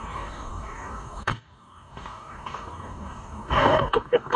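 A single sharp snap about one and a half seconds in. Near the end, loud irregular rustling and crackling of dry leaves close to the microphone.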